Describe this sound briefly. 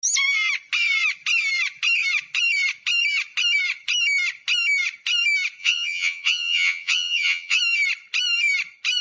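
Eagle calling.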